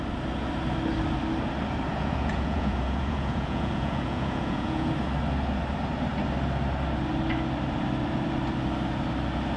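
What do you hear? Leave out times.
Volvo ECR88D compact excavator's Volvo D2.6H diesel engine running steadily while the boom and bucket are worked.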